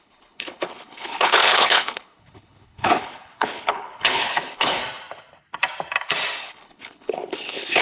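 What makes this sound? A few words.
impact driver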